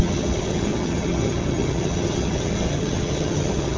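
A steady low hum with a faint rumble underneath.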